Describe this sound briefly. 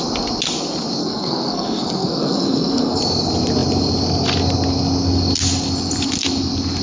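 Dry twigs snapping and cracking, about a dozen sharp snaps spread out, as kindling is broken and fed onto a small fire just lit in a grass tinder bundle. Insects chirp steadily underneath.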